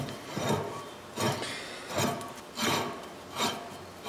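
Metal rasping in five even strokes, about one every 0.7 s, as a ball-joint rod end is turned by hand on the threaded rod of a forklift hydraulic cylinder.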